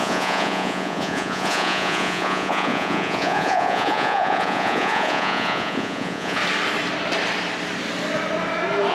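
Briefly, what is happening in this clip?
Youth ice hockey game in an indoor rink: repeated sharp knocks and thuds of sticks, puck and players hitting the boards, over spectators' voices calling out and a steady low hum.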